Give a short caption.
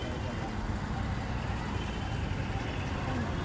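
Steady low rumble of road traffic, with faint voices in the background.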